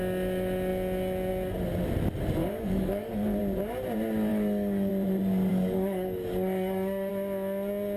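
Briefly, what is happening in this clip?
Toyota 86 race car's 2.0-litre flat-four engine under hard acceleration on track, heard from inside the cockpit: the engine note climbs in long pulls broken by gear changes.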